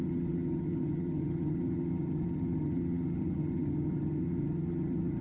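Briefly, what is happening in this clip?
Boeing 777-200's Pratt & Whitney PW4077 turbofans at climb thrust, heard inside the cabin: a loud, steady drone made of many steady tones over a low rush, the multi-tone buzzsaw of the engine fans.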